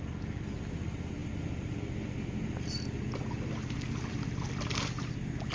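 A hooked bass splashing at the surface of the pond while being reeled in: a few short splashes in the second half, over a steady low hum.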